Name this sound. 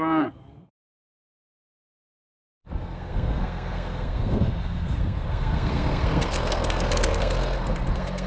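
engine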